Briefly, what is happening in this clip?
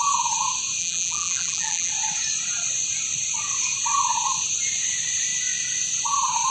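Outdoor morning chorus: a steady high-pitched drone of insects.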